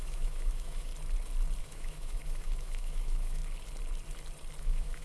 Ridge Rd, Dahlonega, GA, USA - Water Boiling in a Pot
On a Monday morning, water boils in a small pot on the stove, waiting for quick oats to be poured in. It was quiet in the apartment that day, everyone either still asleep or at class, and the water boiling could be heard on the other side of the apartment.
17 February 2020, 09:50